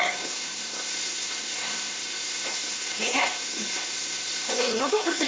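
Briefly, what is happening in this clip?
Onion, tomato and whole spices sizzling in hot oil in a pan while a ladle stirs them, as the cooked mutton is worked in for mutton sukka.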